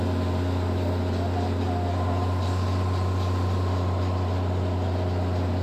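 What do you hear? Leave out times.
Hydraulic excavator's diesel engine running steadily, heard from inside the operator's cab, as the hydraulics work the boom to lift a concrete bucket.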